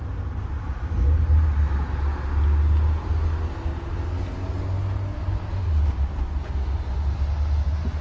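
Low, uneven rumble of handling noise on a handheld camera's microphone as the camera is swung and carried, swelling and dipping with no distinct knocks.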